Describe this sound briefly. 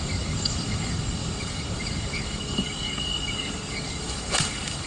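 Pitching wedge striking a golf ball off the fairway.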